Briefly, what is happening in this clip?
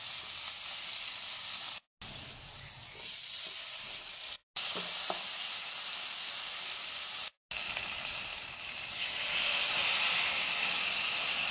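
Garlic and onion sizzling in hot oil in an aluminium pan, stirred and scraped with a wooden spoon, over several short cuts.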